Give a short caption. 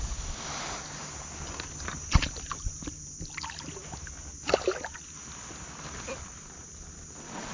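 A small tarpon splashing in shallow water as it is brought to hand at the bank: a few sharp splashes.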